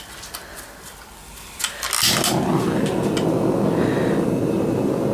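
Handheld gas torch clicking as it is lit, about two seconds in, then the steady hiss of its flame.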